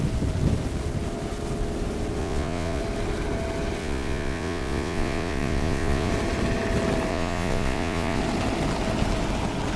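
Four-wheel drive's engine running steadily as it drives toward the microphone along a sandy track, a low drone with wind rumbling on the microphone.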